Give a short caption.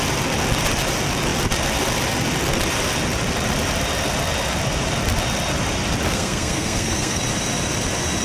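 Inside a C-17 Globemaster III's cargo hold with the paratroop door open: the four turbofan engines and the air rushing past the doorway make a steady, loud rushing noise with a thin high whine.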